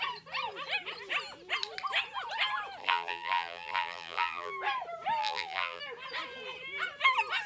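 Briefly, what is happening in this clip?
Eight-week-old puppies whining and yipping without pause, many short high cries overlapping one another as if from several pups at once.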